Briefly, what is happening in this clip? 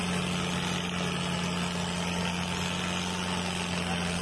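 Tractor diesel engines running steadily under load in a tug-of-war pull. Their pitch sags and recovers slightly a few times.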